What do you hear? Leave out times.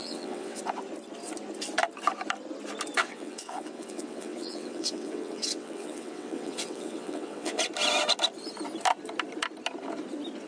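Irregular sharp clicks and knocks as one-handed bar clamps are ratcheted tight on a small wooden frame and the wood is handled.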